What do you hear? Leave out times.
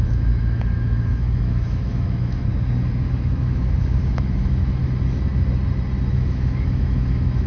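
Steady low rumble of a car driving, heard from inside the moving vehicle: engine and road noise.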